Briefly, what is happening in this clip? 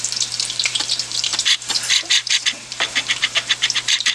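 Melted butter and olive oil sizzling in a hot saucepan, with many quick crackling pops.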